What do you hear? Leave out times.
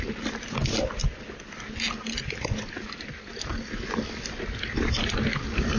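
Mountain bike riding over a rough trail: a constant run of irregular rattles, clicks and knocks from the bike over stones and roots, over a low rumble.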